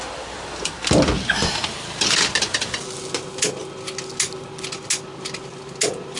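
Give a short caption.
Stainless steel food containers, lids and utensils clinking and knocking one by one as they are set out on a food-truck counter.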